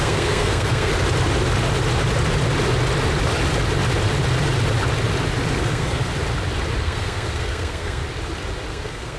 düsselzusammenfluss nahe talstrasse, aufnahmen ass dem frühjahr 2007
soundmap nrw:
social ambiences/ listen to the people - in & outdoor nearfield recordings
neanderthal, talstrasse, düssel